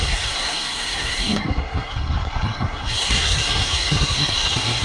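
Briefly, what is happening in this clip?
Wind buffeting the microphone of a camera riding along on a bicycle, a loud uneven low rumble.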